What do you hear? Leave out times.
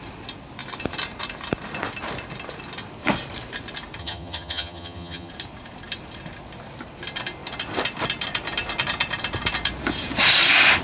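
Small metallic clicks and clinks of stainless steel spokes and spoke nipples being handled and turned with a screwdriver on a motorcycle wheel during lacing.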